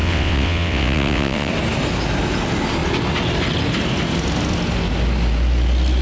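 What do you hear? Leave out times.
Steady engine and road noise from inside a moving vehicle driving close behind an intercity coach. After a sudden cut, heavy diesel traffic passing close by.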